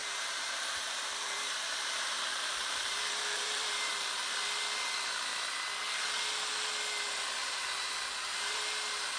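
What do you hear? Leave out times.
Corded electric hedge trimmer running continuously as it cuts along the top of a hedge: a steady motor whine that wavers slightly in pitch.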